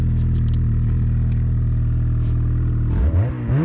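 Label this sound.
snowmobile engine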